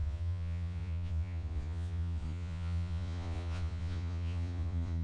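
A car engine running at low revs, a steady low hum, with people talking faintly.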